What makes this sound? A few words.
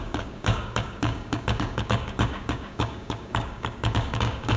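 footsteps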